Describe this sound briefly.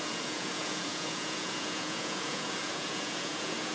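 Steady rushing air noise of a running blower motor, unchanging throughout, with a faint low hum underneath.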